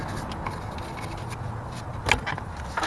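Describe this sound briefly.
Light scratching of a small brush scrubbing grease and dirt off engine parts, over a low steady hum.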